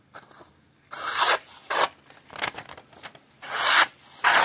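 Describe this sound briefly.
A sharp Wharncliffe pocket knife blade making slicing cuts through a thin material: a series of short rasping strokes.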